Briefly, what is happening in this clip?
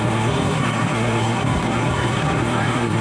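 Kawasaki HD3 motorcycle of a sidecar tricycle under way, heard from the sidecar: the engine rises in pitch as it pulls up through the gears.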